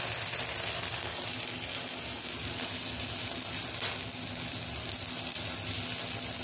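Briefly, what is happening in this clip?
A large potato tikki coated in cornflour frying in hot refined oil, sizzling steadily with fine crackles.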